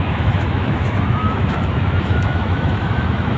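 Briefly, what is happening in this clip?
Steady outdoor noise of wind on the microphone and distant traffic.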